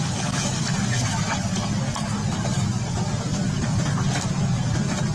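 Young macaques splashing and wading in a shallow puddle, with a handful of short, sharp splashes and knocks. A steady low motor hum runs underneath.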